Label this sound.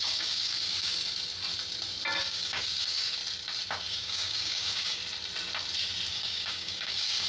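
frying food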